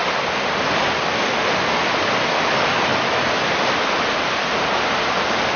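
Water rushing and churning through a lock gate's sluices into the lock chamber as the water levels are equalised. It is a steady, unbroken rush.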